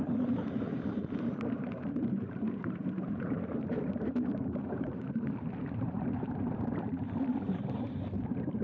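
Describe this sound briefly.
Muffled underwater noise picked up by a camera submerged in the sea: a steady low rush of moving water with faint clicks and crackles, and a few brief higher hisses.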